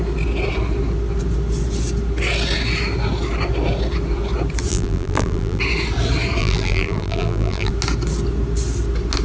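Crayola felt-tip marker drawing swirls on paper: faint strokes of the tip rubbing across the sheet that come and go, with a few small sharp clicks in the second half.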